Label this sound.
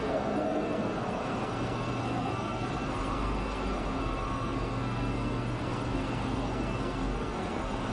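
metro train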